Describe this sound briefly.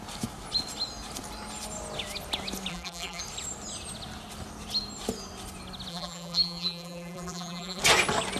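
Songbirds chirping and singing, with repeated rapid trills, over a faint low steady hum that comes and goes.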